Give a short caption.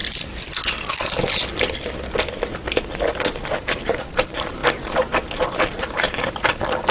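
Close-miked chewing of a spoonful of rice mixed with spicy seasoned cockles.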